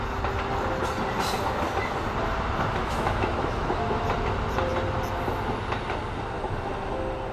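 KiHa E130 series diesel railcar train passing close by, its engine and wheels on the rails making a steady rumble.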